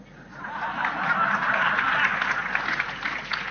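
Audience applauding, starting about half a second in, after a joke; the clapping swells and then thins out.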